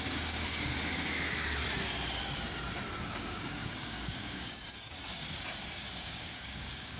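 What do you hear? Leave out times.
Diesel passenger trains running at the station.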